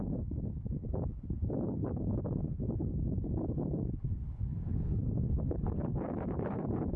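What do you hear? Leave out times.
Wind buffeting the microphone: a loud, uneven low rumble with gusty swells.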